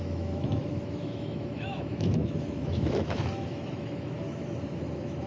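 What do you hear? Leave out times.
Steady machine hum with a constant mid-pitched tone: a petrol generator running the blower that keeps an airbag lander inflated.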